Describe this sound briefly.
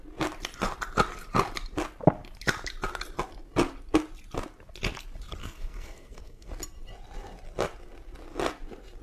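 Close-miked biting and chewing of soft ice balls coated in green barley powder: a dense run of small crunches and crackles.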